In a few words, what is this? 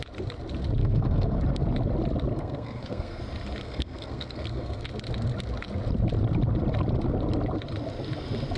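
scuba regulator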